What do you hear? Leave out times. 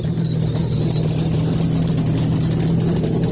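NASCAR truck's V8 racing engine idling steadily at a fast idle.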